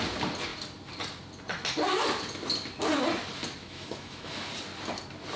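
A fabric backpack being handled and set down, with rustling, small knocks and two louder scuffs about two and three seconds in.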